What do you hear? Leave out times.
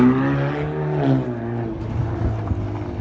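BMW 320i with its exhaust resonator deleted, accelerating past and away; the engine note climbs in pitch.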